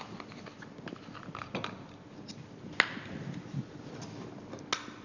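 Plastic squeeze bottles of mayonnaise and ketchup being shaken and handled: faint scattered taps and clicks, with one sharp click about three seconds in and two more near the end.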